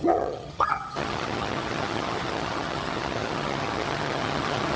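A dog barks twice in quick succession. Then the steady rush of flowing river water takes over, growing slightly louder toward the end.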